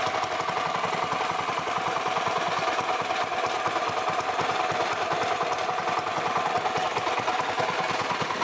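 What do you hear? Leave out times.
Predator 212 single-cylinder four-stroke engine on a mini bike running steadily through a PWK Mikuni carburetor, with a chugging, shushing note: the air mixture is too lean and the engine is not getting enough gas.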